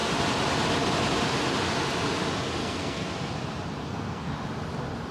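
Waterfall rushing under a road bridge as a motorhome drives across: a steady hiss of falling water, loudest about half a second in, then slowly fading.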